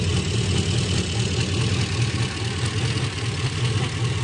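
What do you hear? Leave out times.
Freshly rebuilt V8 engine in a Chevrolet S-10 pickup idling steadily on its first run after the rebuild.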